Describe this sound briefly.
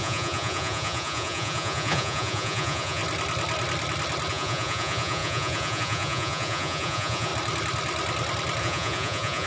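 Kubota L1500 compact tractor's diesel engine idling steadily with a fast, even knock.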